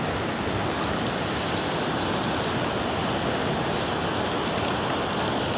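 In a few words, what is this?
river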